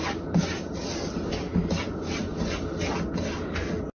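A wooden spatula rubbing and scraping through dry semolina in a frying pan, in quick repeated strokes about three a second, as the semolina is dry-roasted for halwa. The sound cuts off suddenly near the end.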